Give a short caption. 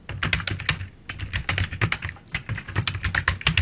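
Typing on a computer keyboard: a quick run of keystrokes.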